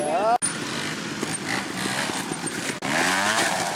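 Trial motorcycle engine revving in quick throttle blips, the pitch rising and falling, broken by abrupt cuts about half a second in and again near three seconds.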